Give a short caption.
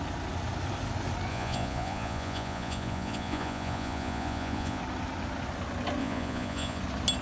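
Diesel engines of a dump truck and a crawler excavator running steadily.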